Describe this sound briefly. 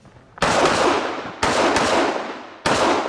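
Handgun shots fired rapidly in strings, many of them in fast pairs, with short pauses between strings; each shot is a sharp crack that trails off in echo.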